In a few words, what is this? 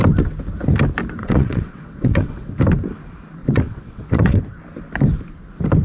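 water splashing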